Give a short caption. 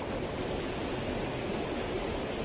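Mountain headwater stream rushing steadily, still running high after heavy rain.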